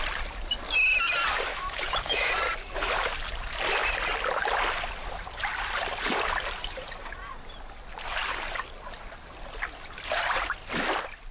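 Small waves washing on a lake shore, one wash swelling and falling back about every two seconds, fading out near the end.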